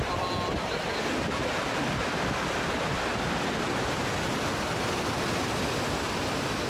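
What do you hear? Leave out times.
Steady rushing of the Horseshoe Falls at Niagara, heard close up, with wind buffeting the microphone.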